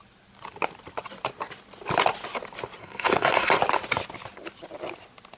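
A cardboard Kinder Surprise six-pack box being handled and opened by hand: cardboard scraping, clicking and rustling, loudest about two seconds in and again for about a second from three seconds in, then tapering off.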